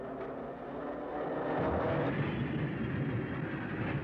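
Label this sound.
electric railcar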